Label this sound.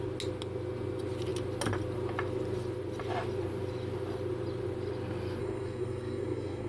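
servo motor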